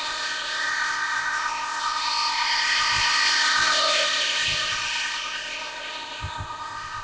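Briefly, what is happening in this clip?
Stock brushless electric motor and propeller of a Dynam EZ Hawk RC plane whining steadily in flight.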